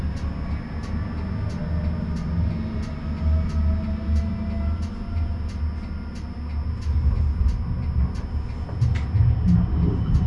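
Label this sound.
tram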